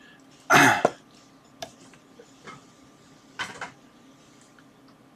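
A man coughing: one loud cough about half a second in, then a weaker double cough about three and a half seconds in.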